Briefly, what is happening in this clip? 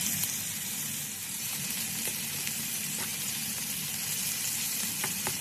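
Pork and sliced onion sizzling steadily in hot oil in a pan, with a few sharp clicks of a cooking utensil against the pan.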